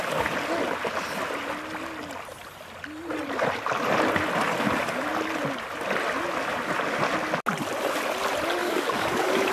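River water splashing and churning around wading legs and a big fish dragged through it on a rope, with a short rising-and-falling gurgle about twice a second. It gets louder about three and a half seconds in.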